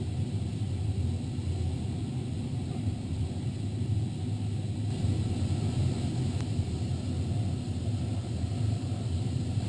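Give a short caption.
Steady low rumble of airflow and buffeting in the cockpit of an LS8-18 sailplane climbing on aerotow.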